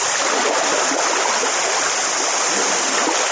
Hibiscus Coast, New Zealand - Buckleton Beach